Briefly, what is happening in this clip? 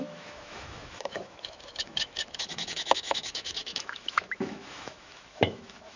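Beef hooves being scraped with a knife in a plastic basin of water: water sloshing and splashing, with scraping and sharp clicks of the blade against the hoof.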